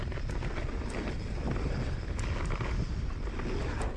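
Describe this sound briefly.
Wind rushing over the camera microphone as a Santa Cruz Megatower mountain bike descends a dirt trail at speed, with tyre noise and frequent short rattles and knocks from the bike over rough ground.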